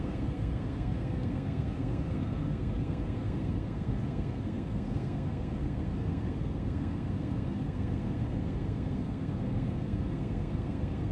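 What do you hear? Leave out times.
Steady cabin noise of a jet airliner in flight, heard from a window seat: a continuous low rumble of engines and airflow.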